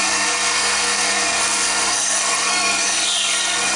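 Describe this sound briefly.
Chinese mini lathe running while its tool turns a brass bar to a cone.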